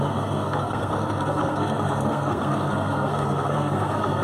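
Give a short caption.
Beko front-loading washing machine running with water and laundry in the drum: a steady mix of sloshing water and motor hum.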